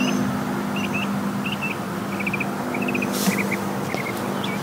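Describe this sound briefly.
Outdoor traffic ambience.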